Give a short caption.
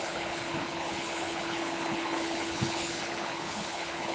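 Canister vacuum running steadily, sucking up sanding dust from a bare wooden floor through a long wand and floor nozzle, with a humming tone that comes and goes.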